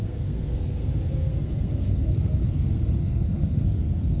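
Boeing 777-300ER on its takeoff roll, heard from inside the cabin: its GE90 engines at takeoff thrust over a heavy low rumble, with a faint tone that slowly rises in pitch as the aircraft gathers speed.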